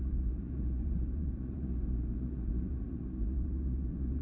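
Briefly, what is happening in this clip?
Car cruising at steady road speed, heard from inside the cabin: a continuous low rumble of tyres and engine.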